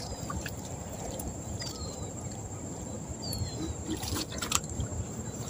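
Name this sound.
water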